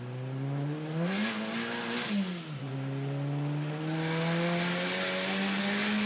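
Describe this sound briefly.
Mk5 VW GTI's big-turbo four-cylinder engine, running about 25 psi of boost, accelerating hard and heard from inside the cabin. The engine note climbs and falls back several times through the gears.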